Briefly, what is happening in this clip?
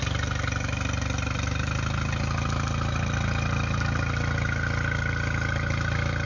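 2005 Yamaha 9.9 High Thrust two-cylinder four-stroke outboard starting at once and running at a steady idle out of the water on a test stand.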